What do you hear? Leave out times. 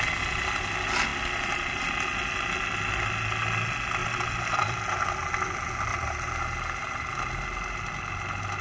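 Electric motor of a bench chainsaw-chain sharpening grinder running steadily with a whine.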